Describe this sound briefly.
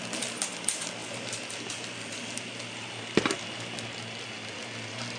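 Kato N scale SD70-series model diesel locomotives running together with a freight train.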